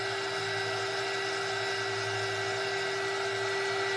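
Handheld craft heat gun running steadily, its small fan motor giving a constant whir with a high whine, blowing hot air to dry a wet coat of decoupage glue.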